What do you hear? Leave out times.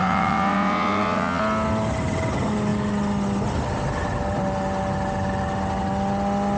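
Motorcycle engine under way, its revs rising and falling as the rider opens and closes the throttle.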